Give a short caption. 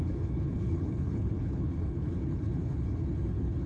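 Boeing 767-300ER jet heard from inside the cabin over the wing while taxiing: a steady, loud low rumble from the engines and the aircraft rolling on the ground, with a faint, steady high engine whine above it.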